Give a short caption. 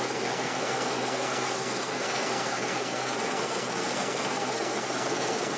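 RAF Westland Sea King search-and-rescue helicopter hovering close by: a loud, steady drone of its turbine engines and rotors, with a thin high whine above it.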